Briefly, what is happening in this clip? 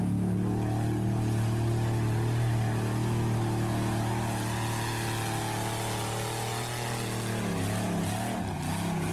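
Lifted Ford pickup's engine pulling hard through a mud pit.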